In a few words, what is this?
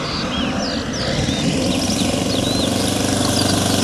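model airplane engine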